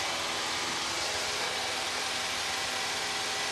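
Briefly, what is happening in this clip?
Steady drone of a Piper PA-28-151 Cherokee's four-cylinder Lycoming engine and propeller in flight, heard from inside the cabin, with a strong hiss over faint steady engine tones.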